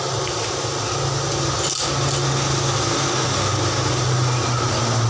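A metal spoon clinks and scrapes on a plate, with two sharp clinks about one and a half seconds in, over a steady low motor hum that grows louder toward the end.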